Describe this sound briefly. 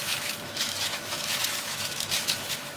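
Plastic-gloved hand kneading and mixing pieces of beef in a bowl of soy-sauce marinade: wet squelching and crinkling rustles in irregular strokes.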